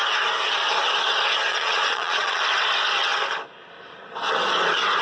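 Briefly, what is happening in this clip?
Carbon dioxide fire extinguisher discharging through its hose in a loud, steady hiss.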